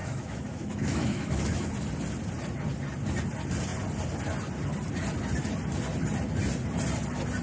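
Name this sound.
bus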